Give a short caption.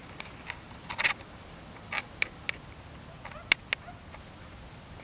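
Dry leaves, twigs and straw crackling in a quick irregular series of short, sharp rustles as cats scuffle and pounce on the ground, over a steady outdoor hiss.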